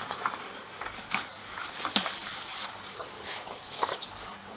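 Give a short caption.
Sheets of printer paper rustling and crinkling as they are handled, bent and lifted, in irregular short bursts.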